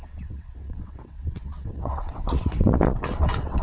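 Irregular footsteps and scuffing on dry bare ground, with short knocks, busier and louder in the second half.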